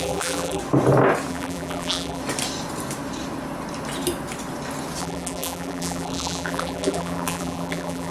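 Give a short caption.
Handling noise of masking tape and small plastic parts being fitted onto a hobby RC servo: scattered small clicks and taps.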